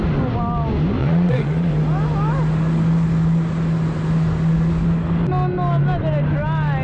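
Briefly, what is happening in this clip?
Yamaha jet ski engine running hard at speed, with a steady rushing of water spray and wind.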